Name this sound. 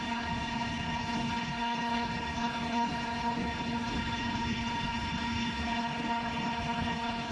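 RC helicopter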